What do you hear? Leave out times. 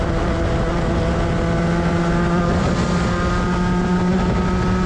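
Rotax two-stroke kart engine heard onboard at racing speed.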